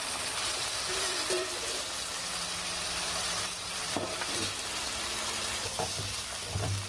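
Boiled mutton and its stock sizzling in a wok of hot oil and fried spices, a steady hiss. From about three and a half seconds in it is stirred with a wooden spatula, with a few short scrapes and knocks.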